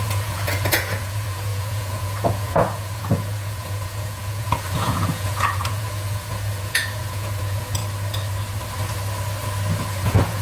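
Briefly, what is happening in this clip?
Wooden spoon stirring chicken, tomatoes and ground spices frying in a nonstick pot, with a light sizzle and irregular knocks of the spoon against the pot.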